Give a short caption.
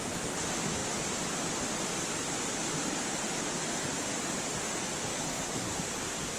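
Creek water rushing steadily over boulders, an even unbroken rush.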